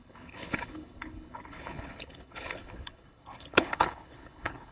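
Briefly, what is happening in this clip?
Close handling noises of a rubber-mesh landing net and fishing gear: scattered scrapes, rustles and clicks.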